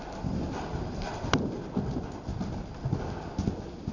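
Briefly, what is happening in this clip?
Hoofbeats of a loose paint horse cantering on the soft dirt footing of an indoor arena: a run of dull, uneven thuds.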